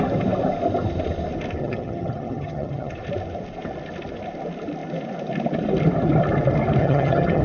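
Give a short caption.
Underwater ambience picked up by a submerged camera: a muffled, low rush of water and scuba divers' exhaled bubbles with faint crackling throughout.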